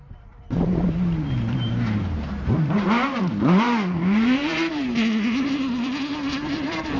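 Off-road rally buggy's engine, faint for about a second, then suddenly loud and close. The revs fall as it slows, then rise and fall several times as it is driven hard through the gears, settling to a steadier note near the end.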